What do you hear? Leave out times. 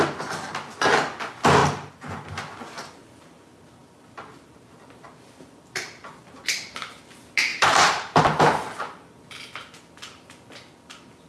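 Things being handled and set down on a wooden workbench.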